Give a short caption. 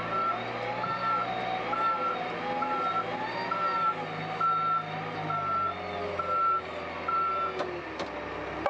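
Case 580 backhoe loader's diesel engine running, its pitch shifting up and down.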